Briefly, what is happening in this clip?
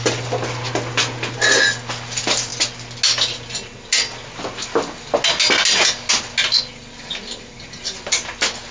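Irregular metallic clinks and knocks as a steel clinch rim is handled on a metal wheel stand and clamped with locking pliers.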